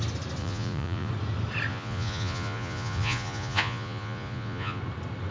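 Javan myna (jalak kebo) in a bamboo cage giving a few short calls, with a sharp click about three and a half seconds in, over a steady low hum.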